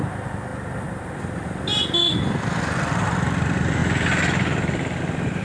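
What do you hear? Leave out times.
Motorcycle engine running while riding, with wind buffeting the microphone in gusts. Short vehicle-horn toots sound a few times along the way.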